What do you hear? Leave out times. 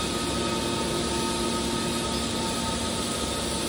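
Steady mechanical hum of industrial machinery running, with several held tones over an even noise and no knocks or changes.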